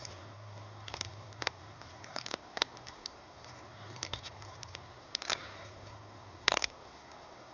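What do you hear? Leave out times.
Stainless-steel Morakniv Bushcraft knife blade carving fine shavings off a thin wooden stick with its tip: irregular short scraping snicks.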